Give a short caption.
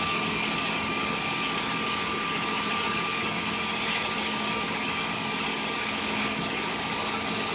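Heavy diesel engines running steadily, from the Lovol backhoe loader and the dump truck as its bed is hoisted up to unload the backhoe.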